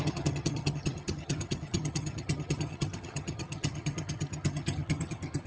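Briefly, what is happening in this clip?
Honda Wave Alpha 110's single-cylinder four-stroke engine idling through a newly fitted Charama 9 open-pipe exhaust just after starting: a noisy, evenly pulsing exhaust note, not revved.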